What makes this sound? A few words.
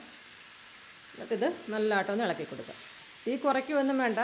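frying food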